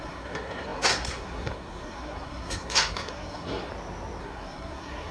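A small knife cutting pieces of raw elephant foot yam (suran) held in the hand over a steel plate: a few short crisp cuts, the loudest about half a second in and about two and a half seconds in.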